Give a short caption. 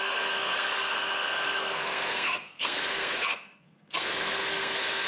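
Cordless drill running a new, sharp small bit through a bolt held in a vise.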